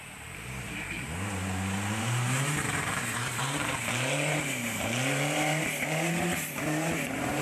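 Off-road 4x4 truck's engine revving hard: the pitch climbs early on, then rises and falls over and over, a little more than once a second, as the throttle is worked.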